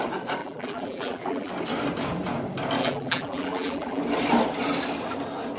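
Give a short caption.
Steel mason's trowel scraping and spreading cement mortar on hollow clay bricks.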